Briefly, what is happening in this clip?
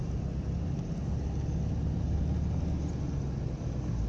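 A car driving at road speed, heard from inside the cabin: a steady low rumble of engine and tyre noise.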